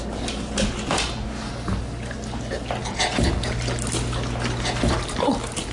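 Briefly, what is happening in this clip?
A young Rottweiler making a few short, soft noises as it noses a lemon wedge, over a low steady hum.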